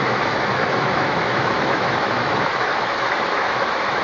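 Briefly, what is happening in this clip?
Water from a small man-made rock waterfall falling over ledges and splashing into a shallow pool, a steady rushing that does not change.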